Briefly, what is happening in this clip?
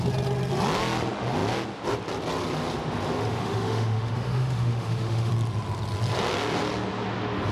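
Bigfoot monster truck's engine revving hard and easing off again and again, with several sharp crunches as its tyres run over flattened car bodies.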